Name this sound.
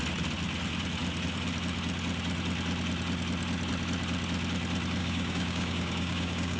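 aircraft engine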